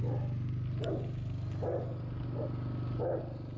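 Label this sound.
dog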